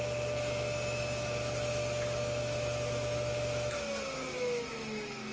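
A tool post grinder's electric motor and belt-driven spindle running with a steady whine and hum. About three and a half seconds in it is switched off with a click: the hum stops and the whine falls in pitch as it winds down.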